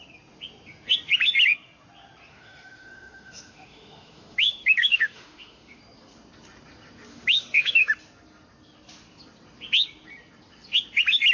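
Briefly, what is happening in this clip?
Red-whiskered bulbul singing.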